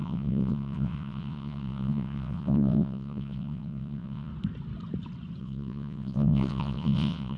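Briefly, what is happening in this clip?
Muffled underwater sound picked up by a submerged camera: a steady low rumble of moving water, with about seven short louder surges of swirling water and thumps scattered through it.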